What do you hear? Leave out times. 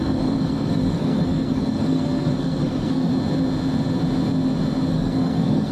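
MultiCam 5000 Series CNC router running: a steady, loud drone with a high whine while the gantry moves over the table.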